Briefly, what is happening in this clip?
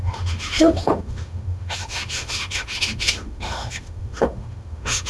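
A round ink blending tool rubbed along the edge of a paper strip to distress it with ink: dry, scratchy rubbing in a few short spells.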